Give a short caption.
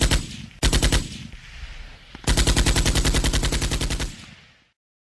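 Automatic gunfire in several rapid bursts.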